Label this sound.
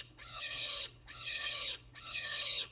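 hare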